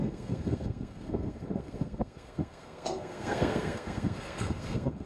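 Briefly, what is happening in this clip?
Metal clicking and clattering of a wrench and nuts being worked onto the bolts that hold the anchor winch down to the deck.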